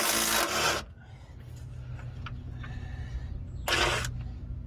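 A tool working a 17 mm bolt loose: a burst of noise about a second long at the start, then a shorter burst near four seconds, over a steady low hum.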